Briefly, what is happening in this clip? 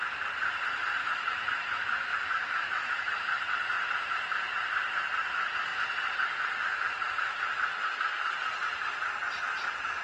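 HO scale model coal train rolling past on its track.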